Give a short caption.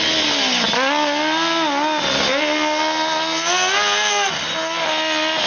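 A Formula SAE race car's engine revving up and down again and again as the car accelerates and slows through a cone course. Its pitch climbs and drops many times.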